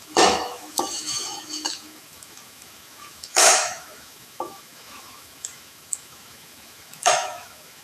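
Steel ladle knocking and clinking against a stainless steel pan and a serving bowl as thick rice kheer is ladled out: a handful of sharp clinks with a short metallic ring, the loudest about half a second in, others around three and a half seconds and near the end, with lighter taps between.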